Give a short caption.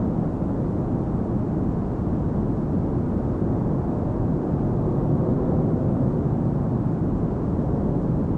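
Steady airliner cabin noise: jet engine and airflow drone heard from inside the cabin, a dull, even rush with no breaks or changes.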